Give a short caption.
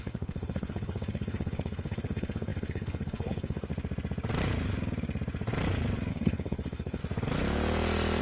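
A Vespa GTS's single-cylinder four-stroke engine, breathing through a VRX exhaust with its dB killer fitted.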